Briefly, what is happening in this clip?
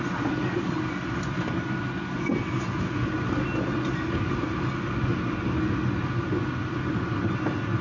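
Strong thunderstorm wind rushing low and steady.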